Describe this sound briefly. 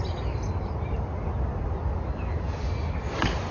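Golf iron striking the ball on a chip shot.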